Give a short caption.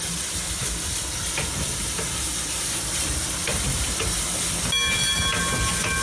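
1912 Baldwin-built steam tank locomotive No. 9 rolling slowly along the track with a steady hiss of steam.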